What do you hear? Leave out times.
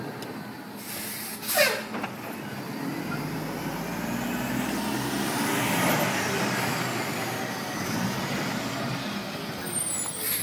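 Front-loader garbage truck running at the curb.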